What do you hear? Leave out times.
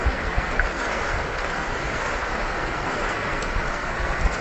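A wet gill net being hauled in by hand over the side of a small wooden boat, water dripping and splashing off the mesh into the river.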